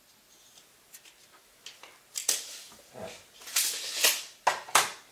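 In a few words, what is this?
handling noise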